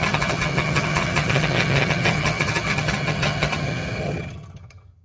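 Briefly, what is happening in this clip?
Kawasaki two-stroke stand-up jet ski engine running just after being started on the electric starter.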